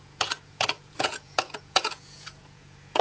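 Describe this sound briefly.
Flat metal spoon scraping packed frost off the walls of a freezer.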